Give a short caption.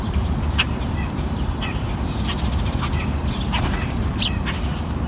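Birds' wings flapping as a blue jay and a crow come and go at a ledge of peanuts, with a few short sharp taps. Under it runs a steady low rumble, with scattered short bird chirps.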